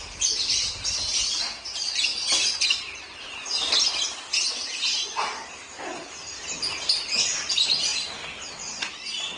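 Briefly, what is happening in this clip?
Many caged songbirds chirping and calling over one another in a dense chorus, mixed with short flutters and taps of wings against the cages.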